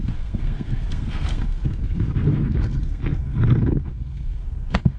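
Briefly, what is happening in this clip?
Rustling and handling noise from a player moving through dry brush and leaf litter, with heavy rumble on the microphone and many scattered clicks.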